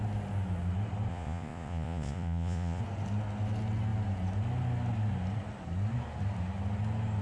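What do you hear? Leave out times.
A small engine running continuously, its pitch wavering up and down.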